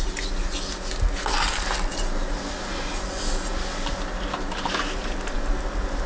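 Metal offset spatula scooping a soft cream cheese mixture from a stainless steel bowl and scraping it into a silicone mold, giving a few light metal scrapes and clinks, over a steady low hum.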